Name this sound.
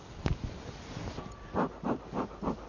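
bee smoker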